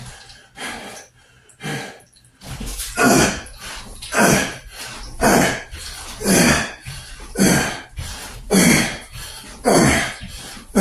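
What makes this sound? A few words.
breathing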